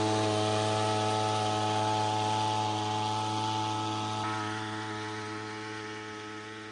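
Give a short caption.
Backpack power duster (動力散布機) with a small two-stroke engine running steadily at high throttle while it blows out granular fertilizer. The sound is loud.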